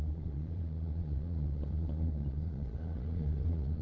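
Steady low rumble of a moving car heard from inside its cabin: engine and tyre-on-road noise.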